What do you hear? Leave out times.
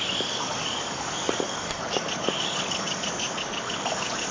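A nature-sounds recording of a running stream's steady rush of water, with high-pitched chirping trills coming and going over it.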